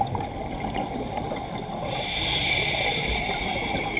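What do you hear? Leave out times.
Scuba regulator bubbles gurgling and rumbling underwater, muffled by the camera's waterproof housing.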